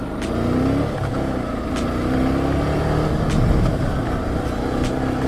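Motorcycle engine running on the move, its pitch rising and falling as the revs change.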